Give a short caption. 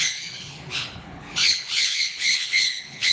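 Severe macaw squawking: a long, rapid run of short, harsh calls with only brief pauses.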